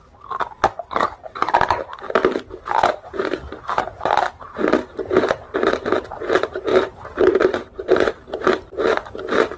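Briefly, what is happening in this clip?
Dry, crisp crunching and chewing of half-roasted and fully roasted nakumat, a baked edible clay, bitten in one go close to the microphone.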